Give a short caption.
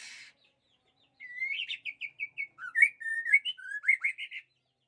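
White-rumped shama singing: short phrases of clear, gliding whistled notes broken by pauses, alternating with brief harsh, noisy notes.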